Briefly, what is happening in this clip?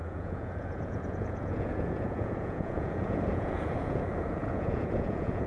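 Honda CB500X parallel-twin motorcycle engine running on the move, under heavy wind rush on the helmet or bike-mounted camera.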